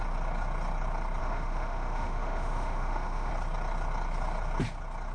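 A steady, unchanging engine-like hum with hiss, and a single sharp click about four and a half seconds in.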